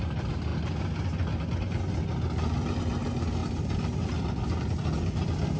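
Drag race car engines idling loudly at the starting line, a steady, heavy rumble with a fast uneven pulse.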